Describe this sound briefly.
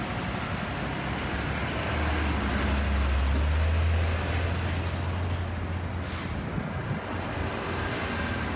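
City street traffic: a steady wash of vehicle noise.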